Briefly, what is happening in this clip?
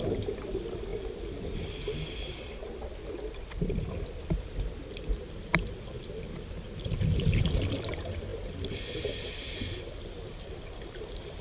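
Scuba diver breathing underwater through a regulator.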